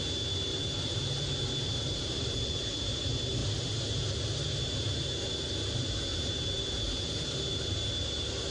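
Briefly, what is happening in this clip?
Twin jet engines of an F/A-18 Hornet heard from inside the cockpit, running steadily at low power while the jet taxis on the carrier deck, with a steady high-pitched turbine whine over a broad rumble.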